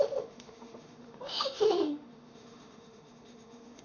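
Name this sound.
marker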